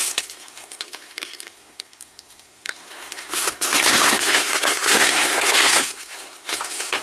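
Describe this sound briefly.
Plastic packaging crinkling and rustling as a boxed phone is unwrapped and pulled out, in two long bouts.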